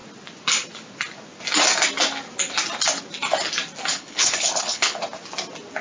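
Scissors snipping at the packaging of a small plastic toy ornament: a string of short, crisp snips and rustles beginning about half a second in.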